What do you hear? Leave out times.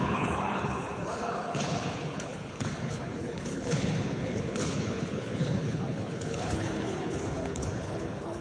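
Futsal game in an echoing sports hall: players' shouts and calls, with the ball knocking off feet and the wooden floor.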